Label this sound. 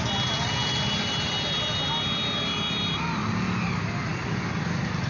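traffic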